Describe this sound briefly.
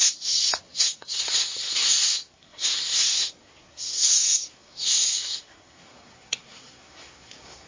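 Aerosol brake cleaner sprayed onto a roller rocker arm to flush out metal filings.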